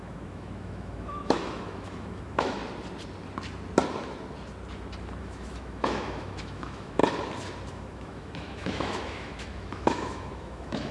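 Tennis rally on a hard court: the ball is struck by rackets and bounces, giving a run of sharp pops about a second apart, some louder than others.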